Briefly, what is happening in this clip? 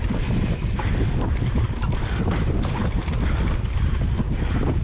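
Wind buffeting an action camera's microphone on a mountain bike ridden fast along a rough dirt trail. A steady heavy rumble runs throughout, with many small knocks and rattles from the bike over the bumpy ground.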